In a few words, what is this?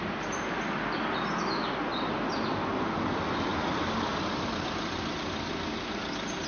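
traffic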